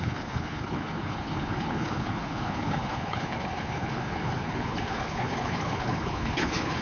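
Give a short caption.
Ford box ambulance driving past.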